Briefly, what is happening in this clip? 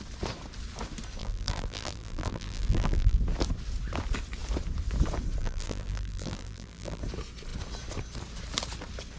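Footsteps of people walking along a grassy forest trail, an irregular run of soft steps throughout.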